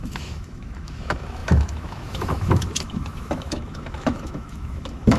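Irregular knocks, clunks and light rattles on a fishing boat as a just-landed small channel catfish is handled, two of the knocks louder than the rest, over a low steady rumble.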